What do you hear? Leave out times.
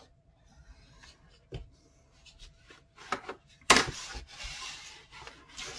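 Cardstock and chipboard rubbing and scraping as a cylindrical bottle is run along the paper to press it down.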